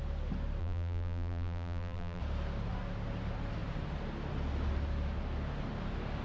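Open canal tour boat's motor running steadily with a deep hum, under an even hiss of water wash and moving air.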